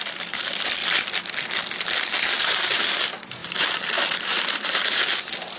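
Clear plastic packaging bag crinkling and rustling in the hands as a lens hood is unwrapped from it, loudest around the middle with a short lull a little past halfway.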